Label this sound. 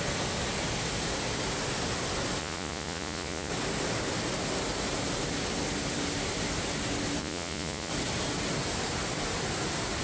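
waterfall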